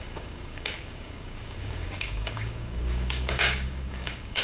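Light clicks and knocks of small plastic and metal parts of a dismantled CD/tape player being handled, with a couple of sharper clacks just after the middle and near the end, over a soft low rumble midway.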